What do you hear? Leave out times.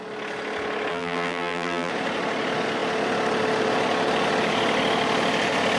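John Deere compact utility tractor with a front loader, its diesel engine running steadily as it drives up, growing louder as it comes close.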